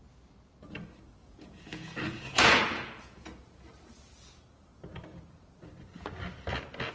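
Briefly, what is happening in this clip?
A plywood lid is set down on a wooden crate with a few knocks.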